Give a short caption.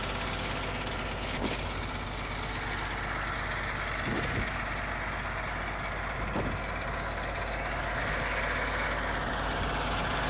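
Caterpillar Challenger MT875 rubber-tracked tractor's diesel engine running steadily, heard close by.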